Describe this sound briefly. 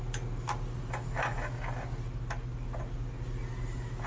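Scattered sharp metal clicks and taps of an adjustable wrench working on a brass shower valve fitting.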